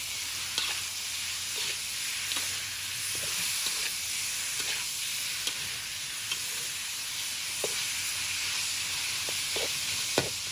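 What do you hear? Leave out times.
Pork belly sizzling in hot fat in a steel wok, with a metal spatula clinking and scraping against the pan at irregular moments as the meat is stirred.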